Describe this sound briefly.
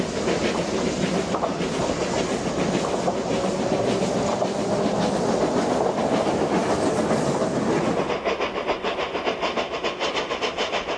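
Isle of Man Railway No. 1 Sutherland, an 1873 Beyer Peacock steam tank locomotive, running on narrow-gauge track alongside an electric tramcar, with the clatter of wheels over the rails.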